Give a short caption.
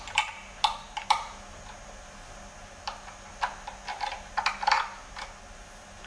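Irregular metallic clicks and clinks of a hand wrench working bolts on the front of a big-block engine, in short clusters with pauses between, as a crank trigger bracket is fitted.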